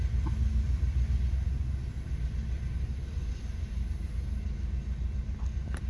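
Low rumble of Union Pacific diesel locomotives running light, slowly fading as they move away.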